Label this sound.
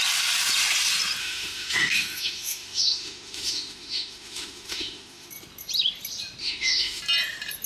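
sizzling pan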